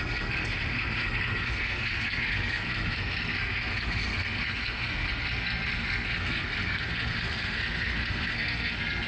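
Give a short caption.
HO scale model train running.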